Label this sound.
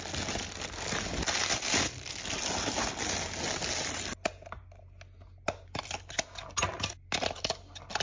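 plastic bag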